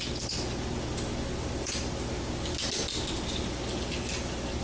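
Hard-boiled egg being peeled by hand: faint scattered crackles and small clicks as bits of shell are picked off, in a few short clusters.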